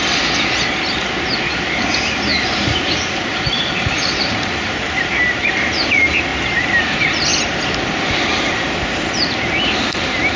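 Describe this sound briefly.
Outdoor ambience: a steady background hiss with many small birds chirping in short rising and falling notes throughout.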